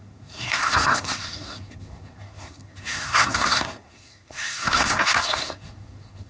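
Three short rustling, tearing-like noises of about a second each, spaced a second or two apart: hands handling something in a quiet kitchen.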